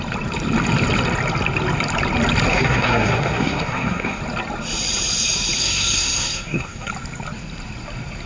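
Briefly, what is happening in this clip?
Scuba diver breathing through a regulator underwater.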